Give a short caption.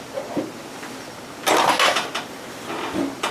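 Scattered metal clicks, taps and knocks as an Umarex Colt SAA Peacemaker CO2 revolver is handled and set down on a cloth-covered table.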